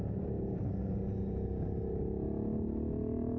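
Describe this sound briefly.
Motorcycle engine running under way, its note rising and falling again and again with throttle and gear changes, over a steady rush of wind on the microphone.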